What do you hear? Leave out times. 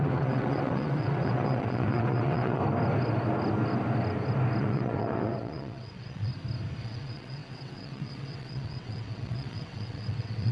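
Aircraft engines.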